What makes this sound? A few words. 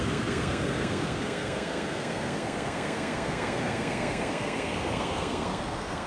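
ocean waves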